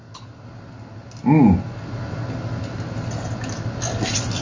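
A man drinking from a glass: a brief falling 'mm' about one and a half seconds in, then faint sipping and swallowing of the drink.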